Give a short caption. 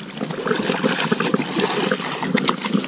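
Splashing and trickling in shallow river water at the edge of a gravel bank as a hooked coho salmon is led in, with many scattered clicks and knocks.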